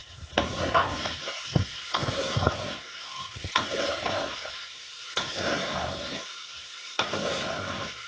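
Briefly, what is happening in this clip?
Metal spatula stirring and scraping cauliflower and potatoes around a metal pot while they fry, sizzling, in oily masala gravy.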